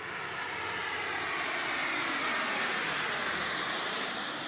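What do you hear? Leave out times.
Lockheed C-130H Hercules on final approach, its four Allison T56 turboprop engines droning.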